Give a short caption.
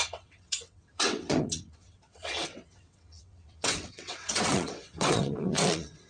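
A bicycle knocking and rattling as it is handled and lifted into the back of a metal van: a string of sharp knocks and clanks, some in quick runs, over a low steady hum.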